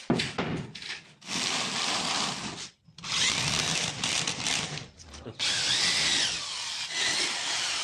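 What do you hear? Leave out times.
Corded electric drill boring into plywood: a few short bursts.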